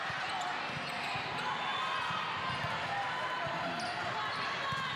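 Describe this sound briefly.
Indoor volleyball play in a large gym: many voices of players and spectators calling and chattering, with thuds of ball contacts and brief high squeaks of athletic shoes on the court floor, recurring several times.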